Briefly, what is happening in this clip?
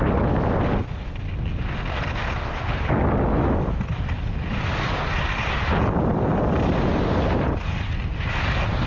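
Wind buffeting the action camera's microphone at skiing speed as a constant low rumble.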